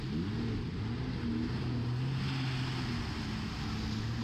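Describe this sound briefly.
Jet ski engine running at speed, its pitch rising and falling as the throttle changes, over the rush of water and wind.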